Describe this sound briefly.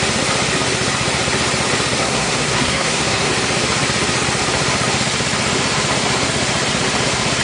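Small petrol engine running steadily, belt-driving a dry coffee huller and its blower as beans are fed through; a loud, even mechanical noise with an airy hiss on top.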